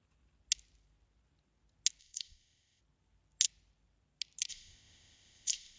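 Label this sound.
ticks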